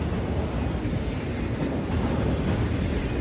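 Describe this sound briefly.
Freight train of autorack cars rolling past close by: a steady heavy rumble of wheels on rail, with short high-pitched squeals from the wheels now and then.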